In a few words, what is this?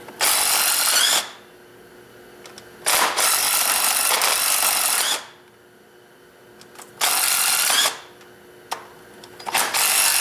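power tool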